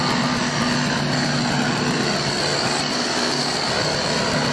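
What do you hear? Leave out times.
A heavy engine running steadily at a constant low pitch, with a dense even mechanical rumble.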